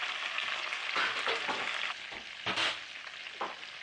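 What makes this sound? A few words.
frying pan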